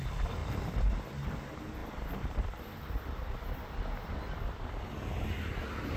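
Low rumble of an approaching EMD GT26CW diesel-electric locomotive and its train, with wind gusting on the microphone.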